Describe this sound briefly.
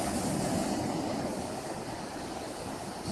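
Small waves breaking and washing up a sandy shore, the surf swelling and fading in slow surges.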